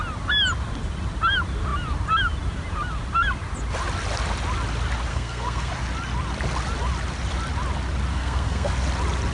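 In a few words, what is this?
waterfowl flock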